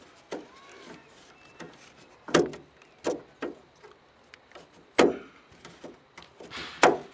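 About five sharp clicks and knocks at irregular intervals from hands working a plastic fuel filter housing and its fuel-line fittings.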